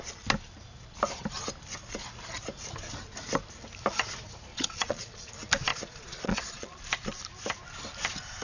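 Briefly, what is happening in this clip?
Cleavers slicing lemongrass on wooden chopping boards.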